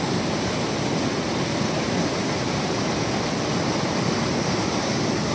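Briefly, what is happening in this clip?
River water rushing over rocks in rapids: a steady, loud rush.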